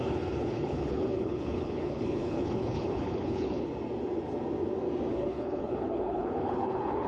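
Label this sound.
rumble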